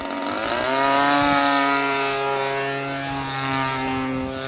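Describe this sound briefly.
Radio-controlled aerobatic model aeroplane's engine and propeller in flight.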